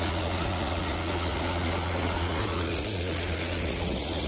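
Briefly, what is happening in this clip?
Small mobile asphalt mixing plant running, a steady engine-and-machinery drone.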